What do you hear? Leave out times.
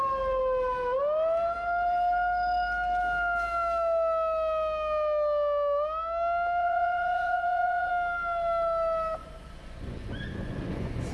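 A siren wailing.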